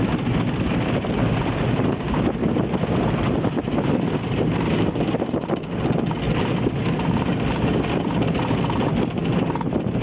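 Inside a city van driving over an unpaved, stony mountain road: steady engine and road noise with constant knocks and rattles as the van jolts over the stones, its suspension worn out.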